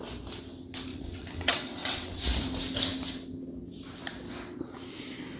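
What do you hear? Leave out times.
Irregular rustling and shuffling as dogs and a person move about, with a few light clicks, over a steady low hum.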